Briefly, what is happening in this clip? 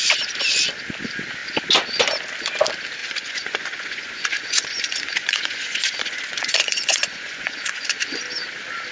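Scattered clicks and knocks of hand work at the edge of a corrugated metal shed roof from a wooden ladder.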